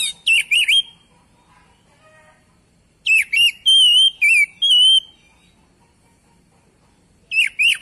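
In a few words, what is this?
magpie-robin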